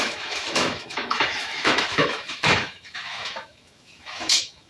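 Electrical cables being handled and drawn through conduit at a wall box: irregular scraping and rustling, with a sharp knock about two and a half seconds in and another near the end.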